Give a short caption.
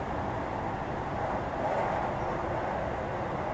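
JR West 225 series 0-bandai electric multiple unit with Toyo IGBT traction equipment, heard from inside a passenger car while running at steady speed between stations.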